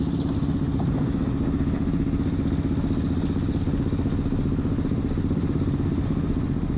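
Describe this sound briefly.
Toyota Tacoma pickup driving over a gravel trail, heard from a camera on its hood: a steady engine drone with tyre and gravel noise.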